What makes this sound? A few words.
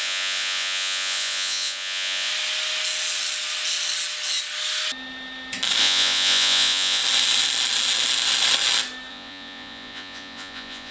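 angle grinder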